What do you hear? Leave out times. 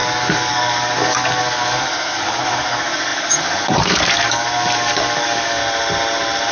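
Hybrid crocodile feeding on raw meat chunks in shallow water inside a plastic bin.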